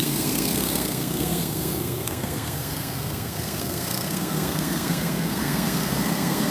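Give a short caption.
A pack of Animal-class quarter midget race cars, small single-cylinder Briggs & Stratton Animal engines, running at racing speed together as a loud, dense buzz.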